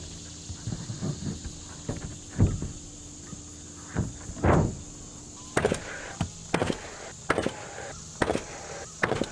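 Nail gun fastening plywood roof decking: five sharp shots, roughly one a second, in the second half, after a few footsteps thudding on the plywood. A steady high insect drone runs underneath.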